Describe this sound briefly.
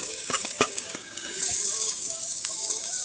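Wood fire crackling with scattered sharp pops, over a steady sizzling hiss from leftover stew heating in a Dutch oven over the fire.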